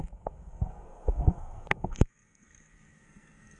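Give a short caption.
Underwater ambience picked up by a GoPro in its housing: a steady hiss with faint scattered crackling.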